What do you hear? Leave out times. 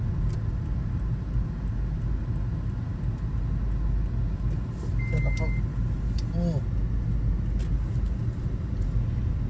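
BNSF freight train boxcars rolling past across a grade crossing, heard from inside a waiting car as a steady low rumble.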